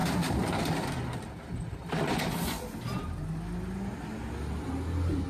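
Cummins Westport ISL G natural-gas engine of a Peterbilt 320 running and revving, its pitch rising near the end as the garbage truck pulls away. Rattling and knocks from the automated side-loader arm lowering and releasing a plastic trash cart, with a loud clatter about two seconds in.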